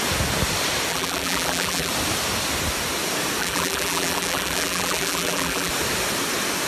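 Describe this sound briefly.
High-velocity pet grooming dryer blowing a steady, loud rush of air through thick white fur.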